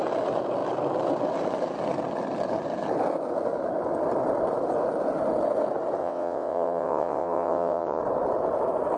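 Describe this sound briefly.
Skateboard's yellow urethane wheels rolling over fresh asphalt at speed: a steady, continuous rolling noise.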